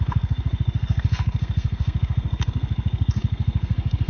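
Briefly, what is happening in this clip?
A small engine running steadily off-screen, a rapid, even low chugging that does not change.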